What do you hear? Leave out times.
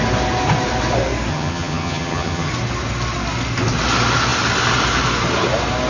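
Steady low hum of running machinery, with faint steady higher notes above it and some indistinct voices.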